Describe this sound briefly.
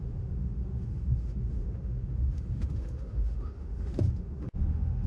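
Car driving at night heard from inside the cabin: a steady low rumble of engine and road noise.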